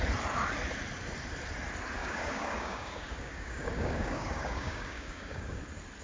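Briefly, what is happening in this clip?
Wind buffeting the microphone over the hiss of traffic passing on a wet road, with a few swells as vehicles go by.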